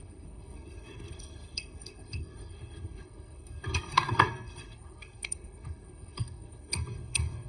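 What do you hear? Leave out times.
Irregular clicks and light taps of hands working on small metal parts, played back through a loudspeaker.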